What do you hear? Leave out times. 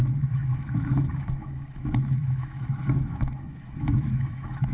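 Rowing shell (coxless pair) under way, heard from a camera on its deck.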